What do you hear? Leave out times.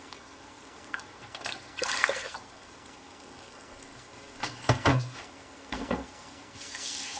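White vinegar poured from a plastic gallon jug into a glass measuring cup and emptied into a stainless steel pot: liquid splashing and trickling in several separate pours.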